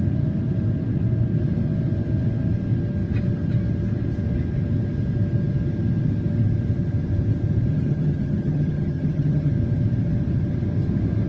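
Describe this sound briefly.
Cabin noise of a Boeing 767-400ER airliner on final approach with its flaps fully extended: a steady rumble of airflow and engines, with a constant whine held over it.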